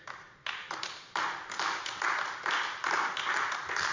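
Scattered applause from a small group: irregular hand claps that begin within the first second and keep going.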